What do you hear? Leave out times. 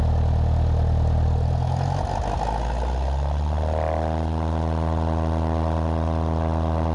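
Cessna 172's piston engine and propeller running, heard from a camera on the wing.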